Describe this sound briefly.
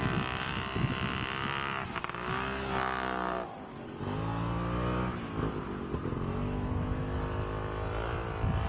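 Safari 309 snowmobile's two-stroke engine running as it crosses the field, its pitch rising and falling as the throttle opens and closes.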